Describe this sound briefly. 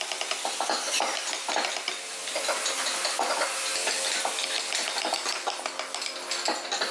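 Wooden mallet striking a wood-carving chisel into a hardwood panel in quick, irregular light taps.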